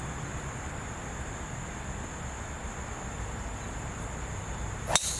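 A golf driver striking a teed ball once near the end: a single sharp, ringing crack of the clubhead on the ball on a tee shot. Before it there is only a steady, fairly quiet outdoor background with a constant high-pitched whine.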